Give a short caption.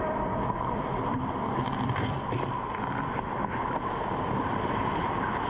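Steady loud noise of ice hockey play on an indoor rink, with skates on the ice and a few sharp clicks of sticks and puck.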